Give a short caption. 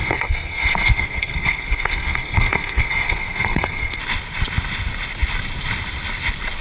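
Cube LTD Pro hardtail mountain bike ridden fast over rough dirt singletrack: a steady rush of tyres on the dirt and air past the microphone, broken by frequent sharp knocks and rattles from the bike as it hits bumps and roots.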